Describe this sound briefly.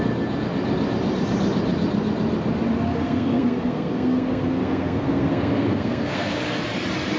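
Nankai limited express Southern electric train pulling away, its traction motors whining steadily up in pitch as it gathers speed over running noise from wheels on rails.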